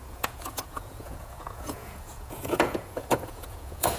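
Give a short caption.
Irregular clicks and knocks of plastic air-intake parts and hose being handled and fitted back into the engine bay, with a few sharper knocks standing out.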